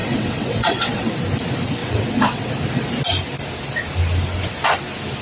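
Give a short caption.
Sesame-coated binangkal dough balls deep-frying in hot oil: a faint steady sizzle with about ten irregular pops and crackles from the oil.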